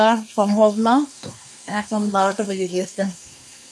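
A woman's voice speaking in two short spells, over the faint sizzle and bubbling of tripe cooking in a wide pot, stirred with a wooden spoon.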